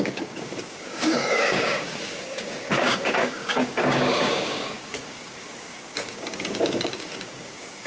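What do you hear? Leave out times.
Handling noise: rustling and scattered light clicks and knocks as model railway locomotives are handled and set down on the track.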